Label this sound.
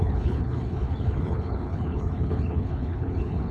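bird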